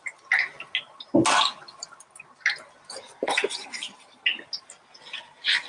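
Battered zucchini flowers frying in hot sunflower oil in a pan: scattered crackles and pops, with a few louder knocks, the loudest about one and a half seconds in.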